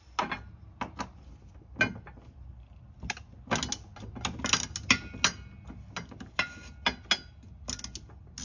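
Ratchet wrench clicking in short, irregular runs as it backs out a 10 mm bolt from a small bracket under the car.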